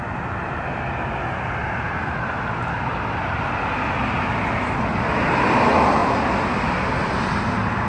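A passing vehicle: a steady noise that slowly swells, peaks about five and a half seconds in, and then eases off.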